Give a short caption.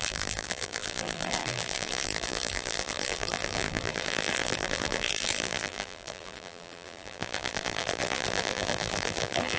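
Shot ruffed grouse beating its wings rapidly in the dry leaves, a fast even flutter in two long spells with a pause between. There are a couple of sharp snaps.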